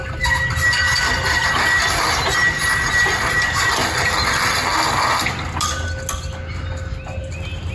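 Flagpole halyard ropes running through the pulleys as flags are lowered: a thin squeak held for several seconds and a few sharp clanks of metal against the poles, over a low rumble.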